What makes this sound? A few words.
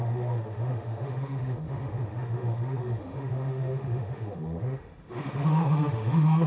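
garden power tool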